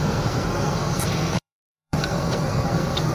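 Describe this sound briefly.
Diesel engines of a JCB backhoe loader and a Sonalika DI-50 tractor running steadily while the backhoe loads soil.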